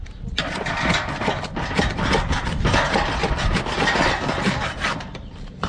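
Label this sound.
spatula scraping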